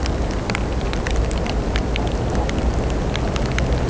Lithuania, Utena, rain under the leaves
microphones placed under the fallen leaves of maple tree...and rain begins